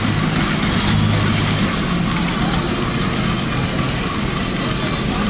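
Miniature steam locomotive running along the track at a distance: a faint steady running noise, with a low hum for the first couple of seconds.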